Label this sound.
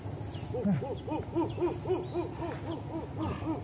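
hooting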